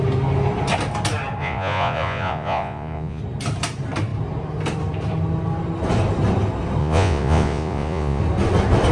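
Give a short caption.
TECO Line streetcar running along its track, a steady low rumble of motor and wheels heard from inside the front cab.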